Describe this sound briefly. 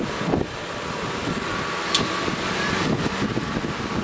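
Wind buffeting the camcorder microphone in gusty rumbles, with a faint steady hum underneath.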